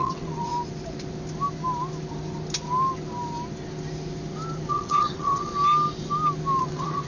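A person whistling a wandering tune in short gliding notes over the steady drone of an airliner taxiing; the notes rise higher and louder in the last few seconds.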